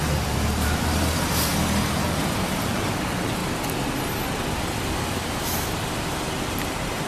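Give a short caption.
City street traffic: a steady wash of passing cars' engines and tyres.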